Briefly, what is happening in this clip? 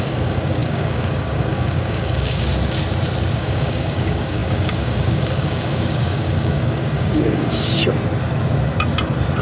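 Beaten egg sizzling steadily in a rectangular tamagoyaki pan over a gas flame as the omelette is rolled, with a few sharp taps of chopsticks against the pan.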